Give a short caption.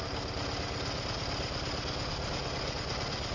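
1962 Gravely LI walk-behind tractor's single-cylinder engine running steadily at idle, with an even, rapid firing beat. The owner thinks it is running too rich.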